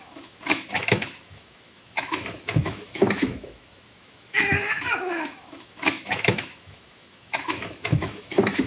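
Animal calls: a higher call followed by a lower, falling one, with sharp knocks in between, in a sequence that repeats about every five seconds.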